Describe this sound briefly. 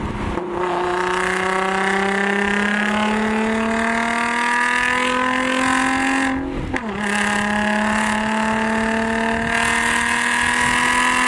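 Supercharged 3.0-litre V6 of an Audi S4 with an AWE Touring exhaust, heard from inside the cabin on track.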